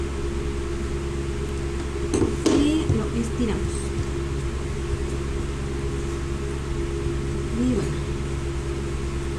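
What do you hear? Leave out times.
Steady hum of an electric fan running.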